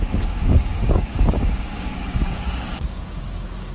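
Car driving, heard from inside the cabin: a low rumble with several irregular thuds in the first two seconds. About three seconds in the sound turns abruptly duller and steadier.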